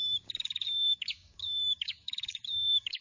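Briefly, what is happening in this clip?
Caged prenjak singing continuously.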